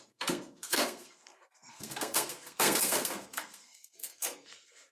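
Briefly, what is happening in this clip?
The old steel quarter panel of a 1957 Chevy being wrenched off the car body at its drilled-out spot welds: irregular scraping, creaking and clanking of sheet metal.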